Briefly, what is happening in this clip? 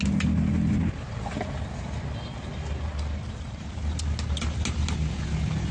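A plastic ladle scraping and knocking against a clay cooking pot as thick rice pudding is stirred and scooped, in scattered sharp clicks.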